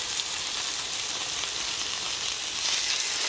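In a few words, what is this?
sizzling chicken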